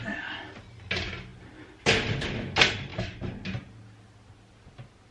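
Metal wire-grid shelf knocking and thudding as it is lifted and set onto its wall brackets: a string of sharp knocks in the first few seconds, the loudest about three seconds in, then dying away.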